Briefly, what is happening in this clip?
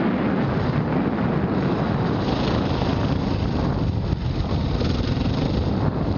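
Dirt bike engine running as the bike is ridden along a trail, its pitch rising and falling with the throttle, picked up by a helmet-mounted camera.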